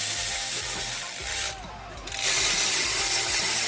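Hand ratchet wrench being ratcheted rapidly in two runs, with a short pause between them about halfway through.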